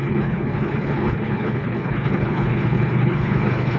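Steady engine and road noise from inside a moving vehicle's cabin on a highway, a constant low hum with no change in pitch.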